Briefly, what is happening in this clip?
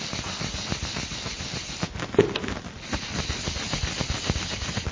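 Round foam mini ink blending tool rubbed in small circles over textured white cardstock.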